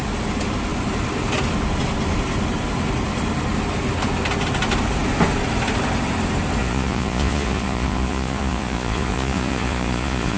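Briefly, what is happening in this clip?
A car's engine and tyre noise heard from inside the cabin while driving.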